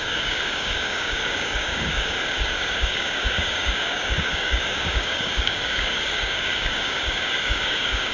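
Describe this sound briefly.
Steady rush of water pouring over a low dam spillway, with frequent soft, irregular low thumps close to the microphone.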